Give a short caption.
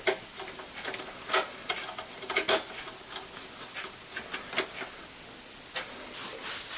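Screwdriver working a screw in the sheet-metal chassis of an HP Media Center m7160n desktop: scattered small metal clicks and ticks.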